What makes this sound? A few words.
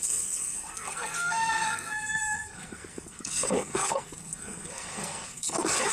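rooster; spoon and pot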